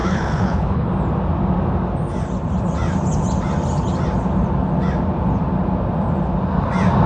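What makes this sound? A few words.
crow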